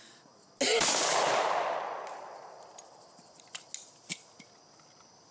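Two quick shots from a Ruger P95 9mm pistol about a second in, the second ringing out and fading over about two seconds. A few light clicks of the pistol being handled follow.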